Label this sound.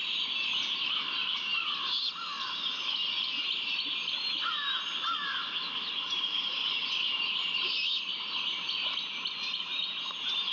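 songbirds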